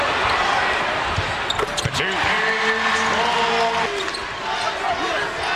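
Basketball arena crowd noise, with a basketball bouncing on the hardwood court. A steady held tone sounds for about two seconds in the middle.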